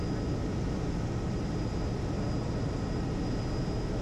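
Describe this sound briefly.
Helicopter in flight: a steady, loud rotor and engine noise, heavy in the low end, with a few thin steady whines above it.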